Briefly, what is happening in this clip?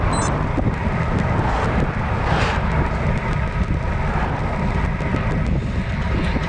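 Steady rushing wind buffeting a camera microphone while riding along a road, with a constant low rumble.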